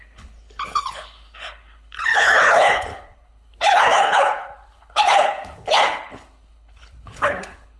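French bulldog barking in play, about six short barks with pauses between, the longest and loudest in the middle.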